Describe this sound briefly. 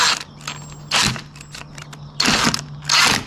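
A large mounting screw being driven back in to refasten a wireless garage-door keypad to the wall, in about ten short, irregular turning strokes of the tool.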